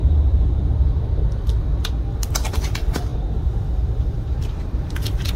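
Plastic-bagged comic books being handled: the sleeves crinkle and tick in two short clusters, about one and a half seconds in and again about four and a half seconds in, over a low steady hum.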